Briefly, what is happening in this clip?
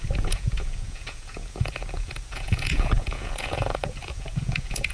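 Muffled underwater river sound heard through a submerged action camera: a steady low rumble of the water and the diver's movement, with scattered sharp clicks and knocks.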